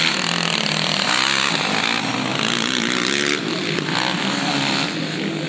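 Racing quads' engines revving up and easing off over and over, their pitch rising and falling with the throttle.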